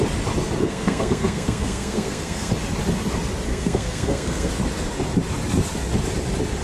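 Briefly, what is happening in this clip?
Indian Railways passenger train running along the track.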